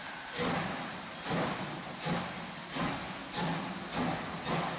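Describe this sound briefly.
Class 52 two-cylinder steam locomotive starting a train.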